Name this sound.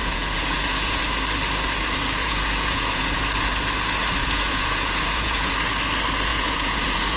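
ambient noise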